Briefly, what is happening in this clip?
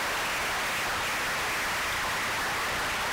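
Audience applauding.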